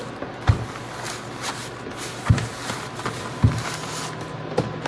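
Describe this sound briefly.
Household iron pressed and slid over crinkly waxed packing paper, with about six dull knocks at uneven intervals as it is set down and pushed across the sheet, and the paper rustling faintly beneath.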